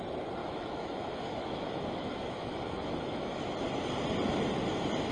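Ocean swell breaking and washing over a rock ledge: a steady rush of surf that swells a little louder about four seconds in.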